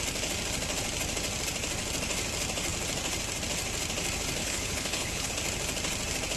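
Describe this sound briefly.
Vintage Dutch stationary diesel engine running steadily, with a fast, even knocking beat.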